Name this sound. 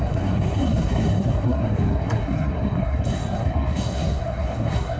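diesel locomotive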